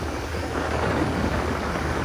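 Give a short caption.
Quad (ATV) engine running over a steady rushing noise.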